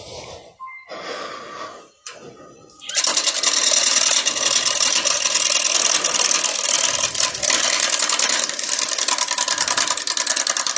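A bowl gouge cutting a spinning blank of green cedar on a wood lathe. A loud, dense scraping hiss starts about three seconds in. It breaks off for a moment near the end and starts again.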